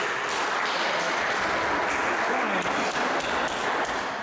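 Small crowd of spectators applauding, dense hand-clapping that dies away near the end.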